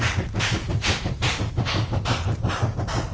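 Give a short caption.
Steam locomotive exhaust chuffing hard in a steady rapid beat as it works a loaded coal train.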